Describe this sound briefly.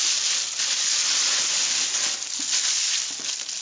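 Thin plastic bag rustling and crinkling loudly as a large raw pork joint is worked out of it.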